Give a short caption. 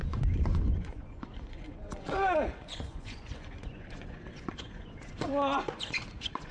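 Tennis rally on a hard court: sharp racket strikes and ball bounces throughout, with short voice sounds now and then between the shots.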